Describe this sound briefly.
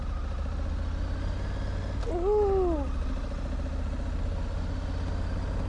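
Honda Africa Twin motorcycle running at low speed in city traffic: a steady low rumble of engine and wind, slowly growing louder.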